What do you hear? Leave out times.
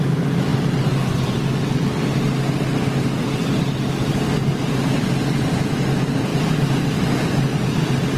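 A helicopter in steady cruise flight, heard from inside its own cabin: a constant low engine-and-rotor hum over a steady rushing noise.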